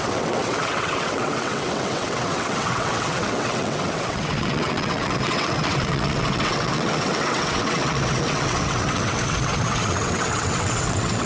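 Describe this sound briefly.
English Electric 16-cylinder diesel of Class 50 locomotive 50035 working hard at the head of a passenger train, heard from a carriage window: a steady low engine drone with a thin high whistle that climbs slowly in pitch, over wind and running noise.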